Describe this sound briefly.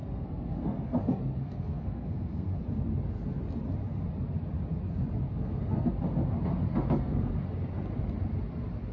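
Inside an N700S Shinkansen car running through a city: a steady rumble of wheels on rail with irregular clacks and knocks as the bogies cross joints and points.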